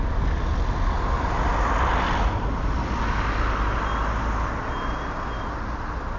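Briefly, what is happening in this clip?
A car being driven.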